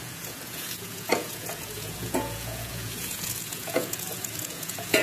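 Metal spoon scraping and knocking against a metal kadhai while boiled potato chunks are stirred into a frying onion-and-spice masala, over a steady sizzle. About five separate knocks, the loudest near the end with a brief metallic ring.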